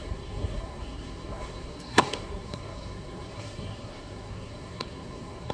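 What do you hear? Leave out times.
Sharp tennis-ball impacts on an outdoor hard court.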